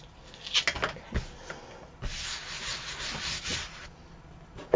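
A few light knocks about a second in, then nearly two seconds of steady rubbing and rustling of thin paper as a Mod Podge-coated calendar-paper cutout is brushed and handled on the craft mat.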